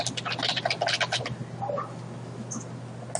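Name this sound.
computer keyboard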